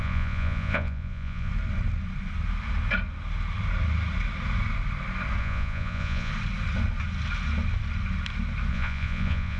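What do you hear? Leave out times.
Mitsubishi Fuso Super Great tractor unit's diesel engine idling steadily.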